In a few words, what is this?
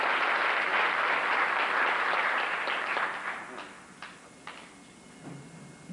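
audience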